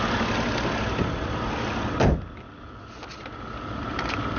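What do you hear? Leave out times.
2011 BMW 528i's inline-six engine idling smoothly, running healthy after both VANOS units were replaced and the broken bolts removed.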